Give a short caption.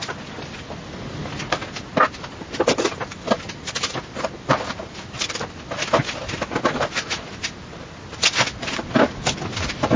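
Workbench handling noise: scattered light knocks and clicks as the wooden octave mandolin body and tools are moved about, and masking tape pulled from a roll and torn into strips to clamp the glued ebony binding, with denser rasping later on.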